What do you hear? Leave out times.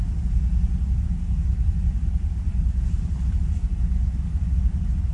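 Semi-truck's diesel engine idling, a steady low rumble heard from inside the cab.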